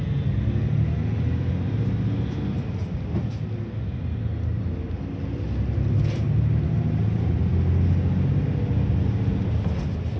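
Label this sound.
vehicle interior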